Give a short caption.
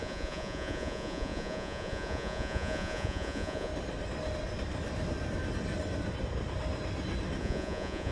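BNSF freight train's cars rolling past at speed: a steady rumble and clatter of steel wheels on rail. Thin ringing tones from the wheels come and go over it.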